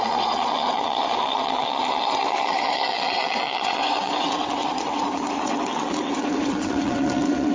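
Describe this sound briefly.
G-scale model train running past on the garden layout: a steady mechanical whirr of electric motor, gears and wheels on the track.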